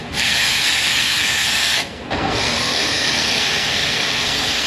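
Power tool spinning out loosened A/C compressor mounting bolts, running in three spells with short pauses between, the last the longest.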